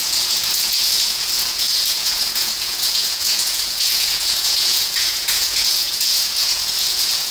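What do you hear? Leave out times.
Steady rainfall, a constant hiss with many individual drops ticking close to the microphone.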